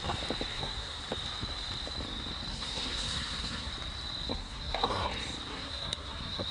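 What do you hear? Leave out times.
Wood campfire crackling with irregular small pops, over a steady high insect trill.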